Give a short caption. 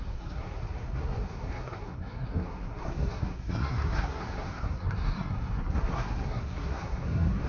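Wind rushing over the microphone at riding speed, with the rattle and knocking of a Commencal Supreme DH29 downhill mountain bike rolling fast over a dirt trail.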